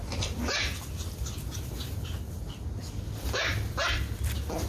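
Small Pomeranian dogs yapping: one sharp, high yap about half a second in, then two quick yaps close together near the middle.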